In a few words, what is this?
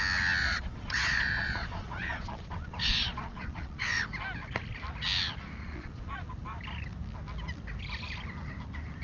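goose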